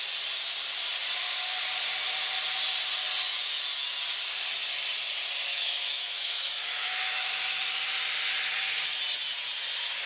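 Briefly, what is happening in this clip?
Power sander working over a car's metal body panels: a steady abrasive hiss over a motor hum whose pitch wavers.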